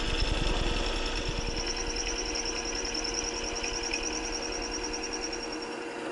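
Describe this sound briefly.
Drill press running, its twist bit drilling through an aluminum plate with a fast, even chattering rattle over a steady motor hum.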